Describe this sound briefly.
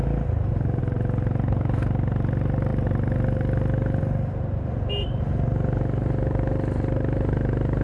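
Honda H'ness CB350's single-cylinder engine and exhaust running under way.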